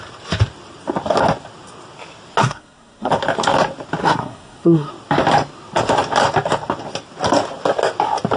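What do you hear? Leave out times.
Paper and craft materials being handled: a string of sharp taps and clicks.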